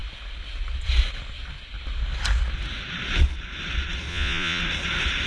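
Wind buffeting a helmet-mounted camera's microphone while skis scrape and hiss over packed snow at speed. The hiss grows stronger in the second half. There is one sharp click about two and a half seconds in.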